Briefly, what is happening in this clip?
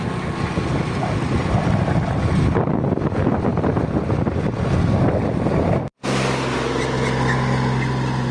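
Tractor diesel engine running while driving along the road, loud and steady, with wind buffeting the microphone.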